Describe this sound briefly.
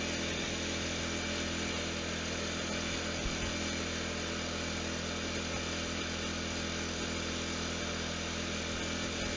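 Riding lawn tractor's small engine running steadily at a constant speed as the tractor drives along.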